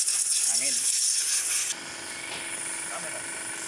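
Compressed air hissing from a blow gun on a compressor hose as washed engine parts are blown clean, cutting off suddenly about two seconds in. A steady mechanical hum follows.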